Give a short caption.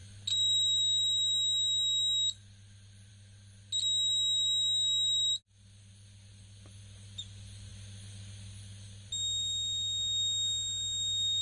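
Homemade rain alarm's buzzer sounding one steady high beep, set off as its razor-blade water sensor is bridged.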